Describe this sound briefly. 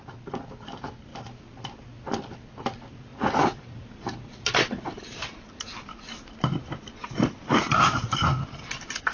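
Irregular clicks, taps and rustling of hands handling and reassembling a plastic siren horn housing, its wires and a screwdriver.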